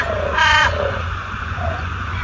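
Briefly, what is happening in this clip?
Wild animal calls.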